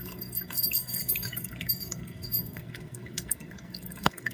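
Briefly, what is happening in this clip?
Water from a homemade aquarium filter waterfall dripping and trickling into the tank.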